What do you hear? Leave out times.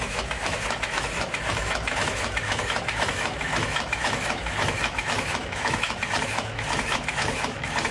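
Squeeze-dynamo flashlights clamped to an oscillating lever, their geared dynamos whirring with fast, even clicking as the lever's swing pumps their handles.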